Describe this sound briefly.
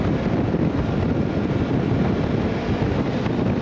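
Steady wind rush over the microphone while riding, mixed with a continuous rumble from the moving vehicle and its tyres on the road.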